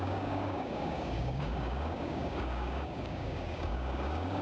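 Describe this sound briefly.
Off-road 4x4 engine revving up and down again and again.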